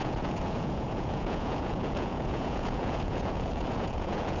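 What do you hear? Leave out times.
Wind buffeting the microphone of a camera on a moving motorcycle.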